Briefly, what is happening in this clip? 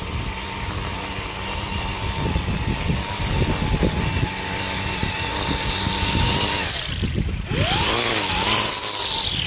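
Hart 40V brushless battery string trimmer running with a steady high whine while cutting grass along a curb.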